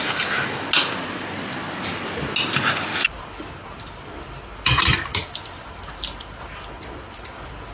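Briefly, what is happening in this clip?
Metal knife and fork cutting food on a ceramic plate.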